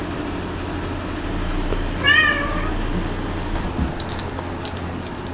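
A cat gives one short meow about two and a half seconds in, rising and falling in pitch. A few faint sharp clicks follow.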